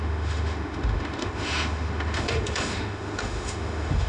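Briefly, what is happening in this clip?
Plastic clicks and clunks from a CMiK radio-cassette player's piano-key buttons, switches and cassette door as it is opened and shut.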